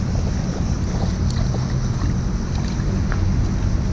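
Steady low rumble of wind buffeting the microphone, with a few faint ticks scattered through it.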